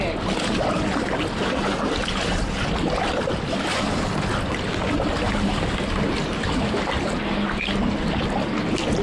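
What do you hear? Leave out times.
Kayak paddle strokes with dripping and trickling water and small splashes.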